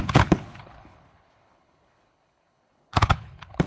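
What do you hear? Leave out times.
Aerial fireworks bursting in quick clusters of sharp bangs.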